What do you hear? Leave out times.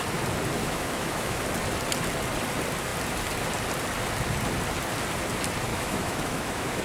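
Steady rain with deep rolling thunder rumbling underneath in several slow swells.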